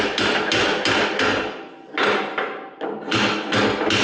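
Steel hammer tapping a setworks gear along a steel shaft over its Woodruff key: a run of sharp, ringing metal-on-metal taps about three a second, with two short pauses in the middle.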